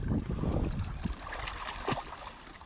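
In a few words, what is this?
water splashing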